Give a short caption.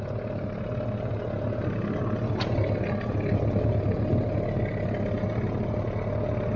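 A boat's motor running steadily, getting slightly louder over the stretch.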